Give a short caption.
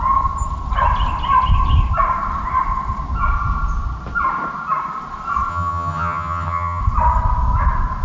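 A pack of deer hounds baying on a deer's trail: many overlapping, drawn-out cries one after another throughout, over a gusty low rumble.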